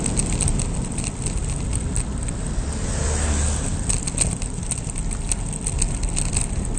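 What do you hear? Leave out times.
Wind buffeting an action camera's microphone on a fast bicycle descent, with scattered light clicks.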